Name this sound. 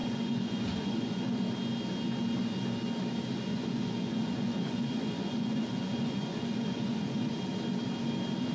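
jet engine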